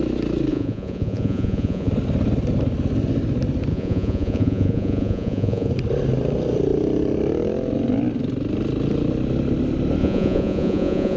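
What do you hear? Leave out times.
Dirt bike engine revving hard and backing off again and again as it is ridden round a motocross track, heard close up from the rider's helmet camera.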